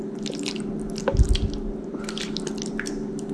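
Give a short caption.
Pasta being tossed in a pan of cream sauce: soft wet squishing with scattered light clicks of a utensil, over a steady low hum.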